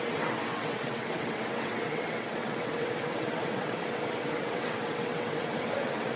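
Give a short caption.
Pade CNC machining center cutting solid wood: a loud, steady noise of the spindle and cutter working.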